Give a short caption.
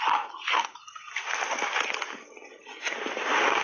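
Close-miked crunching and chewing of mouthfuls of shaved ice coated in matcha powder: crisp, crackling crunches in quick clusters, with short lulls between bites.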